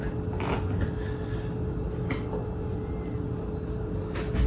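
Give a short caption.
Steady low hum with a faint constant tone, broken by a few light clicks and taps from handling the lid of a glass jar fermenter.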